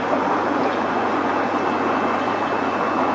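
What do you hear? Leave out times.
Aquarium water circulation, a steady rush and trickle of water with a low steady hum underneath.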